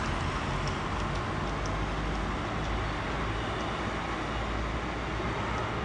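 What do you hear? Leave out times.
Trams rolling past on the rails.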